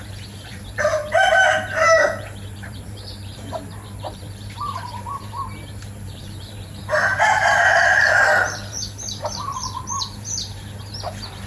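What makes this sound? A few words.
chicken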